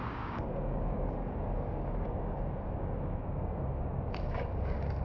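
Steady outdoor background rumble with a hiss above it, and a short cluster of sharp clicks about four and a half seconds in.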